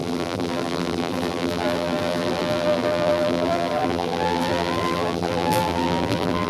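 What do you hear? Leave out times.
Metro train pulling away and accelerating, heard from inside the car: a steady running rumble with an electric traction-motor whine that rises in pitch in several steps.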